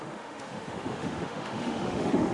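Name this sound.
wind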